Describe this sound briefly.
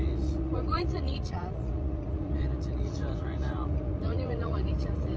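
Low road and engine rumble inside a car's cabin while driving, with a steady hum under it and a few short bits of speech.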